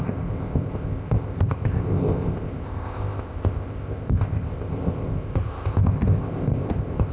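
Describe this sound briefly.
Aerial fireworks going off: a dozen or more sharp bangs and crackles at irregular intervals over a steady low rumble.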